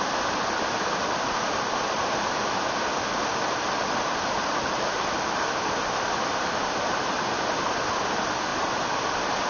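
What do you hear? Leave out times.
Small river waterfall: water rushing steadily over a rock ledge and splashing into a pool.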